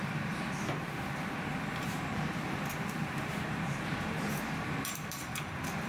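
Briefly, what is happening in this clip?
Steady machine hum of a bakery kitchen, with scattered sharp clicks and clinks of a metal spatula against cast-iron pizzelle irons as the cookies are lifted off.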